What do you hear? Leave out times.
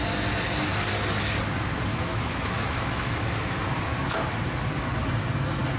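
Steady low rumble of street background noise, with a few sharp clicks scattered through.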